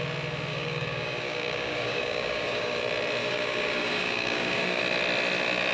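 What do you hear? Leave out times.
Twin-cylinder onboard air compressor mounted in the engine bay, running steadily to air the tyres back up after off-roading.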